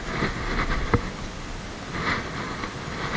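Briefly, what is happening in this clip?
Spinning reel being cranked, with rod and line handling noise, as a hooked tautog (blackfish) is reeled up and lifted from the water.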